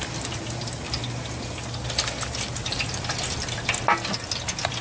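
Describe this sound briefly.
Hot melted pine resin pouring from a pot through a fine mesh strainer and dripping into a container below, faint over a steady low hum.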